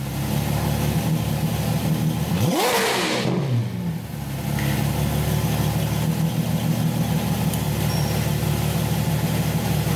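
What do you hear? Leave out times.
Ferrari F12 Berlinetta's 6.3-litre V12 through an Fi Exhaust catless system with an X-pipe and valved mufflers, revved while standing.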